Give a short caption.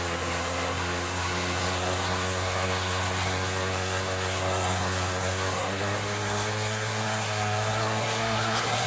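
Diesel engine of a tracked bulldozer working under load while pushing over trees.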